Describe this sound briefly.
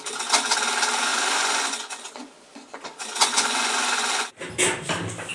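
Sewing machine stitching the side seam of a cotton pajama.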